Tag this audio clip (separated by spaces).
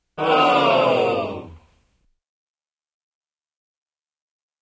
audience auditorium crowd group theatre